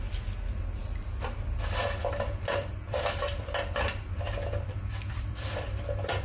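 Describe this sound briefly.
Sweet potato wedges being placed and turned by hand in a shallow nonstick pan: scattered light taps and clicks of the pieces against the pan, with a few sharper knocks, over a steady low hum.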